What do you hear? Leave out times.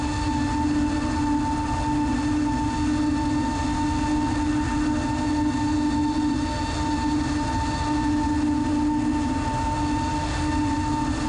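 FPV miniquad's brushless motors and propellers whining steadily at a constant pitch, with wind rushing over the onboard camera's microphone.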